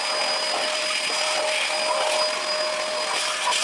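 Shop vac running steadily, a constant motor whine over rushing air, its hose nozzle worked over a 3D printer's bed and frame to vacuum up dust.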